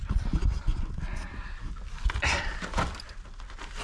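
Panting breaths heard up close, with scuffs and a few low knocks in the first second as someone moves through a low rock passage.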